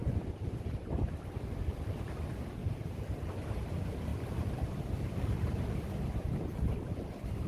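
Strong storm wind from a cyclone blowing and buffeting the microphone with a steady low rumble, swelling in a few stronger gusts.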